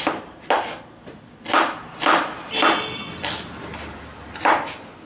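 Kitchen knife chopping an onion on a wooden cutting board: about six sharp, irregularly spaced strikes of the blade on the board.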